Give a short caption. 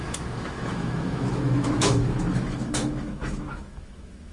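Otis traction elevator car in operation.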